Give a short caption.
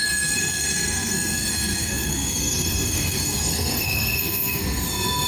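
Freight cars of a long CSX freight train rolling past, their wheels squealing in several shifting high-pitched tones over a steady rumble of the train on the rails.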